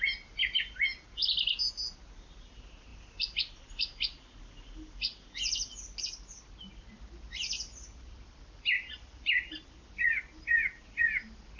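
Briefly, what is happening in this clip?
Songbirds singing: a run of short chirps and quick trill phrases, coming in clusters with a few brief lulls.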